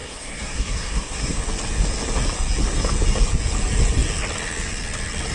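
Mountain bike rolling over a dirt trail: a continuous low rumble of tyres and frame rattle, growing louder about one and a half seconds in, with a few sharp clicks at the very start.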